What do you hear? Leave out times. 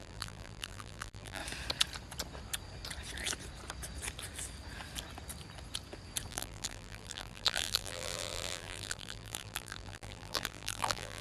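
A person biting and chewing roasted pig's head meat, with many short sharp crunches and mouth clicks.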